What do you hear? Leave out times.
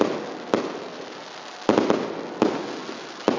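Aerial fireworks display.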